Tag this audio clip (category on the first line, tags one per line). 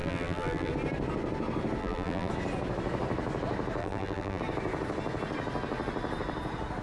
Sound effects > Vehicles
aviation
flying
helicopter